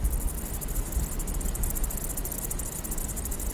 Salto de Castro, Paradela, Portugal - Salto de Castro
Salto de Castro, ambiencia diurna. Mapa sonoro do Rio Douro. Soundscape of Slato de Castro. Here the Douro meets Portugal for the first time. Douro River Sound Map
Zamora, Spain, 12 July 2010